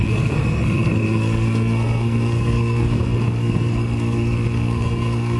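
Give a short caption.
Motorcycle engine running under way with wind and road noise.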